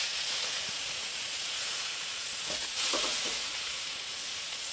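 Peppers sizzling on a hot grill: a steady hiss.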